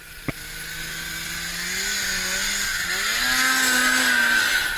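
Snowmobile engine running and revving up as the sled climbs a snow slope, its pitch rising about three seconds in and loudest near four seconds before fading. A sharp click about half a second in.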